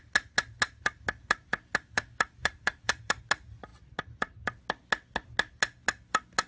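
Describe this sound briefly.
Cleaver chopping garlic on a round wooden chopping block.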